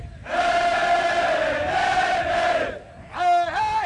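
A large group of Marine recruits yelling one long cry together, lasting about two and a half seconds. Near the end a chanted line resumes.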